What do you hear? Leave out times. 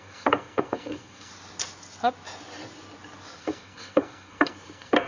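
Scattered, irregular knocks and taps of a wooden rolling pin and dough on a wooden worktop and baking tray as dough balls are rolled flat into baps.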